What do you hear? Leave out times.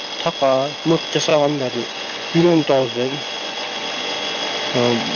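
Hammer blows on red-hot iron at a blacksmith's anvil.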